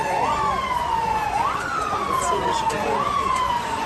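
Emergency vehicle siren sounding through a street crowd, its pitch jumping up and sliding slowly down again, repeating about every second and a half. A crowd's voices murmur underneath.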